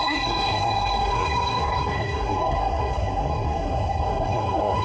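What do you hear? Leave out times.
Steam locomotive's whistle held in one long, continuous chord-like blast.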